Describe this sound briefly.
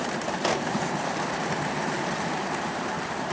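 O gauge model trains running on the layout track.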